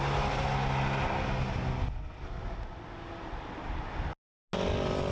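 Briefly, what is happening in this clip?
High-performance vehicle engines passing at speed, one after another in short segments, each cut off by a brief silence. The engine pitch dips and climbs again as the throttle is worked.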